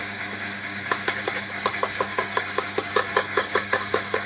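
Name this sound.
sachet tapping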